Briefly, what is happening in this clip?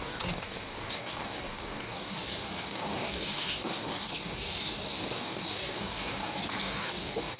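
A flock of weavers, including grey-capped social weavers, feeding at a bird table: scattered high chirps and short twitters, with a few sharp taps and wing flutters.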